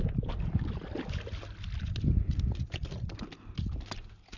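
Footsteps scrambling over loose rocks: irregular clacks and knocks of stones shifting and striking each other, over a low rumble.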